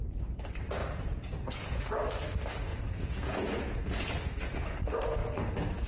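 Black plastic parcel wrapping crinkling and tearing as it is pulled off a stack of small cardboard boxes, in irregular rustling bursts.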